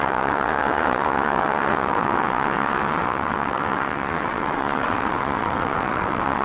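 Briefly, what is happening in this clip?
Continuous road traffic on a busy city avenue: a steady hiss of tyres and engines that swells a few times as vehicles pass close by.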